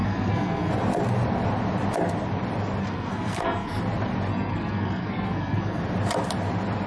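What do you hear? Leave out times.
Chef's knife dicing cucumber and carrot on a wooden cutting board.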